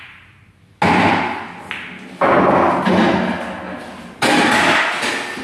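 Pool balls clicking after the cue ball is struck, then three loud knocks over the next few seconds, each with a long rolling, ringing tail, as a potted ball drops through the pool table's pocket and rolls into the ball return.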